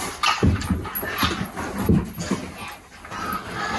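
A few faint, short thumps and rustles from a child moving on a hard floor as he kicks a cowboy hat up onto his head.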